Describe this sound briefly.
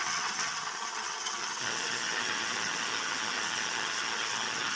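Countertop electric blender running, blending mango chunks with milk and sugar into juice.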